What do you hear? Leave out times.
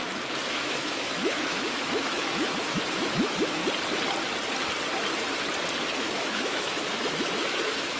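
Steady rush and trickle of running water.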